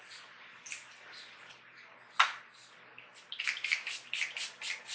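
A makeup setting spray's pump mister being pumped in a quick run of short hissing sprays, about five a second, starting around three and a half seconds in. Shortly before, a single sharp click is the loudest sound.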